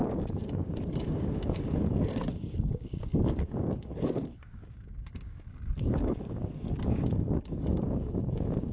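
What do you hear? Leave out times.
Raw on-bike action-camera sound of a Vimana dirt-jump bike ridden fast over dirt trails: tyres rumbling over the ground, wind on the microphone, and frequent rattles and knocks from the bike over bumps.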